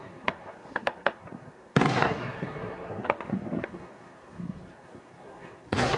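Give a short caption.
Daytime fireworks display: aerial shells bursting in the sky in a rapid, irregular string of sharp bangs and crackling reports.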